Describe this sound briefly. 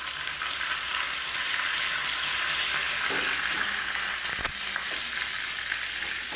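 Curry leaves and cumin seeds sizzling in a spoonful of hot oil in a small pan, a tadka for tempering chutney.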